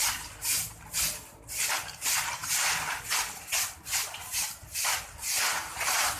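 Broom sweeping a concrete floor: a steady run of brisk scratchy swishes, about two strokes a second, pushing dry leaves and grit.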